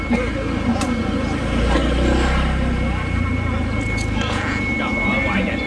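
A motor scooter passing close by, its engine rumble swelling to its loudest about one and a half seconds in and then fading, with voices chattering around it.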